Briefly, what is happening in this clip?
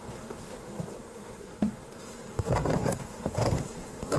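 Honeybees buzzing around an open hive, with irregular scraping and clicking as a knife scores open the wax cappings on a frame of honey.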